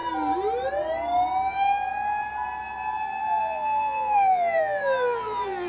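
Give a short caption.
Japanese fire and emergency vehicles passing in convoy with sirens sounding.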